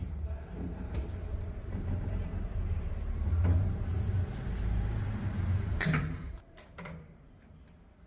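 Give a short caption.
Pliers clicking sharply a few times, two clicks standing out, over rumbling handling noise while wire is cut and stripped at a distribution board, with a faint steady high whine throughout.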